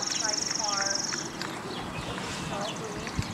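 A horse walking on sand arena footing, its hooves landing in soft thuds, most clearly near the end. A high, rapid trill runs through the first second and a half.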